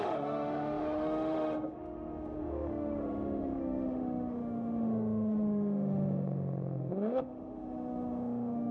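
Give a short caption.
Maserati Quattroporte Sport GT S V8 through a Tubi-style sports exhaust, heard from inside the cabin. It cruises at a steady note with a short rev blip.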